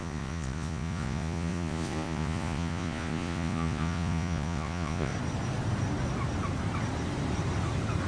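Steady low rumble of a running engine or road traffic, with faint short bird chirps scattered through the second half.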